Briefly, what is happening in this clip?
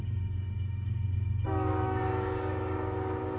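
Union Pacific diesel locomotive approaching with a steady low engine rumble and a faint steady high whine.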